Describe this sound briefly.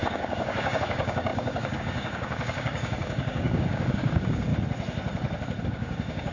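Boeing CH-47 Chinook tandem-rotor helicopter flying close by: a fast, steady chop of the rotor blades over the whine of its twin turbine engines.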